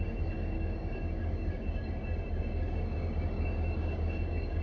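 ALCO diesel-electric locomotive's engine running through a shunting move: a deep, steady rumble with a thin, steady high whine above it.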